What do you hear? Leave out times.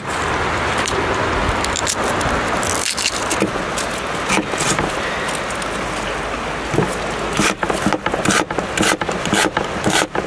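Cleaver chopping an onion on a wooden cutting board.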